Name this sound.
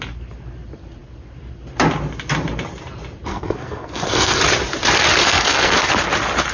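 paper and charcoal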